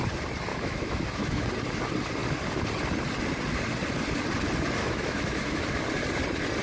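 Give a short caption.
Heavy surf from a storm swell.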